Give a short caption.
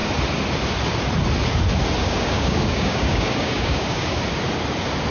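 Ocean surf washing and breaking on a sandy beach, with wind buffeting the microphone in a steady low rumble.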